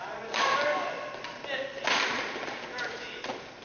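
Badminton racket strikes on a shuttlecock during a rally, echoing in a large hall. There are two loud, sharp hits about a second and a half apart, the second one the loudest, with fainter hits later and voices in between.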